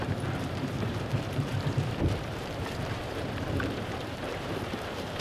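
Steady rain falling, with a few sharp knocks over it, the loudest just under two and a half seconds in.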